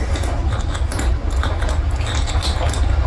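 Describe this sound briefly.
A puppy gnawing on a hanging chew toy.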